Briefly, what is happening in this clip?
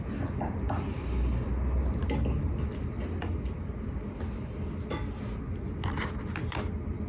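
Scattered light clicks and clinks of tableware being handled during a meal.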